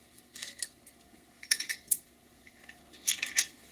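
Small metallic clicks and clinks of a hex key turning out the end-cap screws of a billet aluminum oil catch can, with the loosened steel screws clinking. They come in three short clusters: about half a second in, around two seconds in and near the end.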